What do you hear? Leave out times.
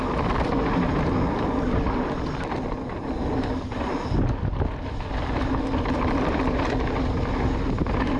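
Mountain bike riding fast down a dirt trail: a steady buzz over tyre and wind noise, which drops out for a moment a few times.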